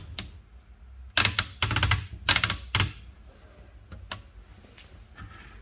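Metallic clicks from the platen knob mechanism of an Olivetti M20 typewriter as the release button on the knob is pressed and the roller turned: a couple of small clicks at the start, two quick clusters of clicks between about one and a half and three seconds in, and one sharp click about four seconds in.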